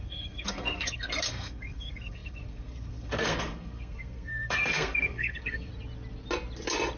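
Light knocks and clatters from handling a small handmade toy concrete mixer model, several separate strikes, over a steady low hum.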